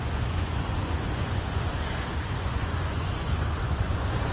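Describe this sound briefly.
RS-25 liquid-hydrogen rocket engine firing during a ground hot-fire test: a continuous rushing noise over a deep rumble, holding steady throughout.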